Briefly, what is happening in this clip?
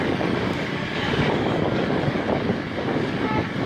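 Steady noise of riding a motorcycle in traffic: the bike's engine running and wind rushing over the microphone.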